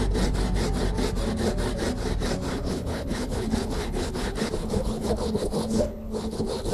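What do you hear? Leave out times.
Coconut flesh being grated by hand on a flat metal grater: fast, even rasping strokes with a few brief pauses.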